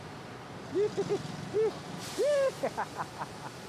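Stir-frying in a wok over a high flame: a steady low rush of the fire, with a brief loud hiss as the wok flares up about two seconds in. Short shouts break in over it.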